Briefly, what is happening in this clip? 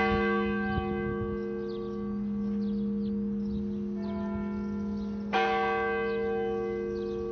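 Church bell rung by hand from below, each strike ringing on over a long steady hum.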